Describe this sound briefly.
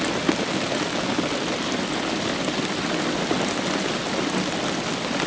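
Steady rain falling during a thunderstorm.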